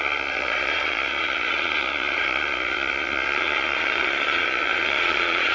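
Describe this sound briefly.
Diesel engine of a wheeled sugarcane loader running steadily as it loads cane into a truck.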